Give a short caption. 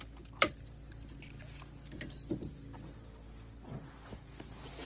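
Metallic clinking and rattling with scattered knocks over a steady low hum.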